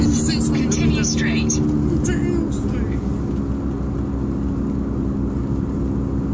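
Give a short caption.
Steady low rumble of a car's engine and road noise heard inside the cabin while driving, with a person's voice over it.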